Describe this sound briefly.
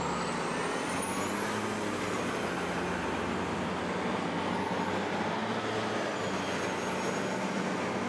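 Convoy of heavy armoured patrol vehicles of the Ridgeback type driving past, with engines running with a steady low hum under a loud, steady rush of noise. High thin whines rise and fall several times as vehicles pass.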